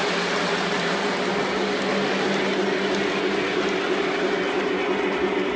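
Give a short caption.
Lionel O-gauge Santa Fe passenger train with F-unit diesels running on the layout track: a steady electric-motor whirr and wheel rumble with a constant hum. It grows louder.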